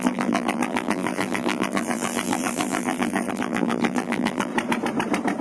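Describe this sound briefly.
Engine on a fishing boat running steadily with a fast, even pulse.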